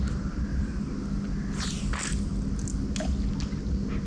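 An angler in chest waders moving in deep river water and working a spinning rod: faint water sloshing and rustling, a sharper swish about two seconds in, and a few light clicks.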